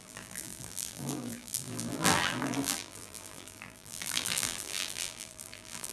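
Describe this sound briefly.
Puppies play-fighting with a cat: scuffling paws and claws on a cork floor and paper being pushed about.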